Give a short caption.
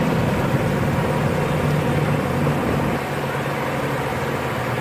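A motor vehicle's engine running steadily: a continuous low hum under an even rush of noise.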